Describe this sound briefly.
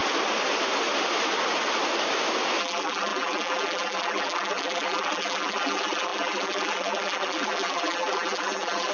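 Heavy rainwater runoff after a typhoon cascading down a roadside rock face like a waterfall: a steady rush of falling water.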